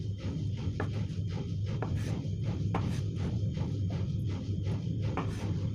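Chef's knife slicing pressed dried tofu into strips on a cutting board, with scratchy cutting strokes and a few sharp taps of the blade on the board about a second apart. A low steady hum runs underneath.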